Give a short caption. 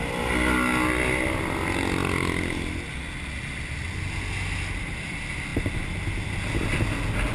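Motorbike engine running steadily while riding through traffic, with wind and road noise on a bike-mounted camera microphone.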